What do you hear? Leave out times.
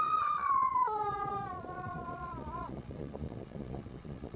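A toddler crying.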